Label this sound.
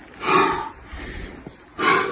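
breathing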